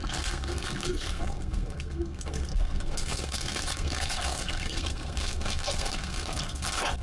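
Foil trading-card pack wrappers crinkling and tearing as packs are ripped open, an irregular run of rustles with a sharper crackle about six and a half seconds in.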